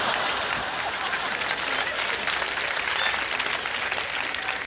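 Live audience applauding after the end of a spoken monologue, a dense patter of clapping that cuts off abruptly near the end.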